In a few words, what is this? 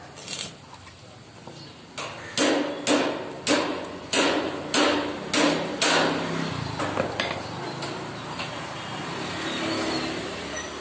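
hammer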